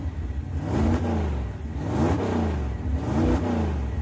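A motor engine revving up and down about once a second over a steady low drone.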